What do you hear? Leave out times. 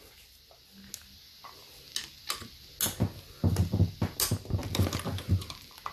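Hex key clicking and scraping in the shifter's mounting bolts as they are loosened and taken out of a TREMEC TKO transmission's shifter housing: scattered small metal clicks and taps at an uneven pace.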